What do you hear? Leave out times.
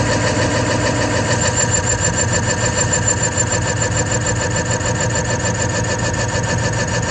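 Serdi valve seat machine's multi-angle cutter spinning and cutting an intake valve seat in an aluminum cylinder head.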